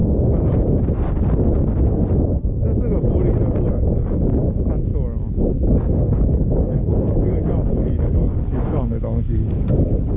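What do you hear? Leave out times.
Wind buffeting a GoPro Hero5 Black's microphone during a chairlift ride: a loud, steady, low rumble that does not let up.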